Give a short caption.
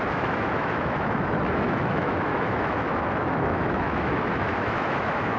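Steady loud roar of a foot-launched powered hang glider in flight, heard on its onboard camera: engine and propeller noise mixed with rushing air, the higher hiss fading and returning a few times.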